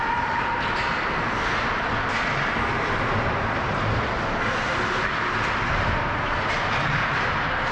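Steady ice-rink game noise from an ice hockey game: skates scraping and carving the ice, with scattered faint knocks. A held tone dies away about half a second in.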